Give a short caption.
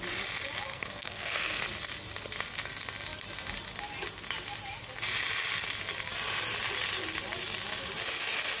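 Pork sizzling on a wire grill over glowing charcoal.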